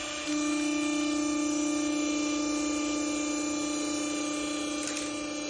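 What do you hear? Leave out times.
Vertical hydraulic clothing baler's hydraulic pump running with a steady whine.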